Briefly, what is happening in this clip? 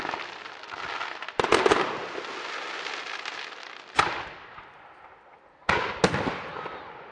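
Aerial fireworks display: shells launching and bursting, many sharp bangs in quick succession over a continuous rushing noise.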